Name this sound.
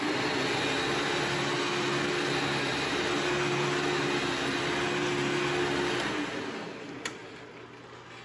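vacuum cleaner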